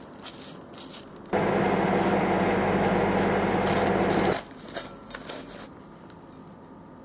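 Plastic cling wrap crinkling as it is handled over a glass bowl, then a microwave oven running at 500 W with a steady hum for about three seconds that stops suddenly, followed by more crinkling of the wrap.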